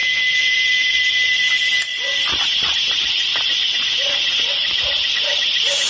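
Crickets and other night insects chirping steadily, with a high trill that turns to pulsing about one and a half seconds in and short repeated lower chirps. Near the end a rushing hiss starts as a small toy-plane firework ignites.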